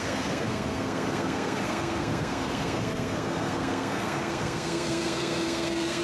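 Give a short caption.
Boeing 777 jet engines running steadily as the airliners taxi, a whine made of several steady tones.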